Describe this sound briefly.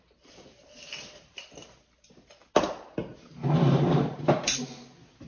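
A glass with ice set down on a table with a knock.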